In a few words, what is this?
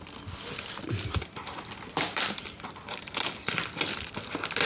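packaging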